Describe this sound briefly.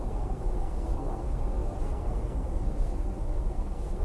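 Steady low rumble of a car's engine and tyres at slow road speed, heard from inside the cabin.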